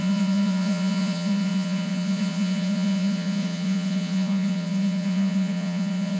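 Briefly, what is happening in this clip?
Live harsh-noise drone played loud through a theater sound system: one steady low tone under a hiss, with fainter higher tones held above it.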